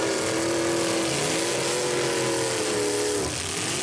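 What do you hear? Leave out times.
Several demolition derby cars' engines revving hard and falling off, overlapping, as the cars back up and ram into one another.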